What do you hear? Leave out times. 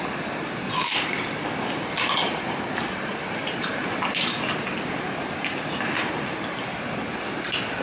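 Crisp guava being bitten and chewed close to the microphone.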